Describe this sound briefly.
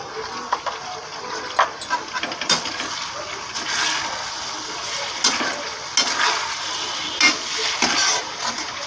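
Mixed vegetables sizzling in a metal kadhai while a perforated metal spatula stirs them.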